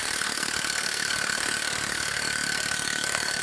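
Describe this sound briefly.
Harbor Freight Hercules Ultra Torque brushless half-inch cordless impact wrench hammering continuously on a torque-testing rig as the torque builds.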